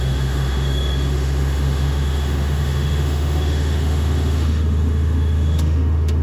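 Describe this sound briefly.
Cessna O-1 Bird Dog's six-cylinder Continental engine running steadily as the aircraft taxis on grass.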